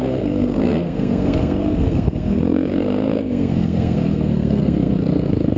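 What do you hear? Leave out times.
2011 KTM 350 XC-F's single-cylinder four-stroke engine, ridden hard around a motocross track, revving up and dropping back over and over through the turns and straights, heard from the rider's helmet.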